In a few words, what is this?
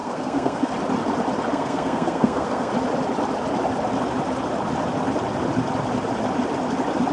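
stream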